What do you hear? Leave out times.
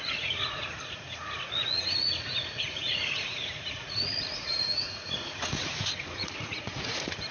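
Many small birds chirping and twittering in a dawn chorus, high calls overlapping throughout.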